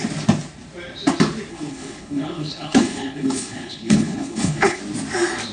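A baby babbling and vocalising in short bursts, with several sharp slaps and knocks as he moves about on a wooden floor.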